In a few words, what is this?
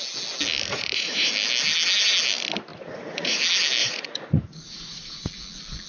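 fly reel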